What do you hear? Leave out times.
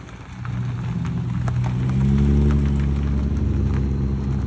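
Car engines pulling away.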